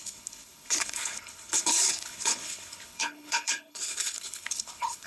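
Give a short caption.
Metal spoon scraping roux out of a small pan and stirring it into a metal pot of stock: irregular scrapes and clinks of spoon on metal.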